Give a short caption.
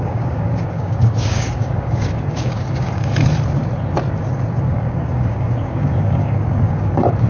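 Paper heart cut-outs being handled on a tabletop: brief rustles and scattered light taps and clicks as the pieces are moved and pressed down.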